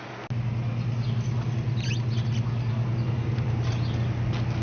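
MerCruiser four-cylinder inboard engine with an Alpha One sterndrive running steadily on a garden-hose water supply, test-run after a new water-pump impeller. The low, even hum comes in suddenly about half a second in.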